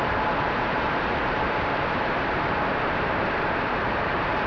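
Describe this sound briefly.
Steady, loud rush of air over the onboard camera of a radio-controlled model Cessna 188 in flight, with a faint steady whine from its motor and propeller underneath.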